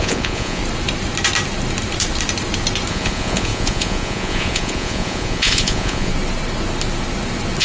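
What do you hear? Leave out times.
Mochi cakes toasting in a dry pan on the stove.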